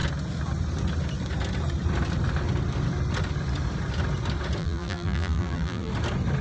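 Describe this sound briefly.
Vehicle engine and tyre noise heard from inside the cabin while driving on a rough dirt road: a steady low hum with frequent small rattles and knocks.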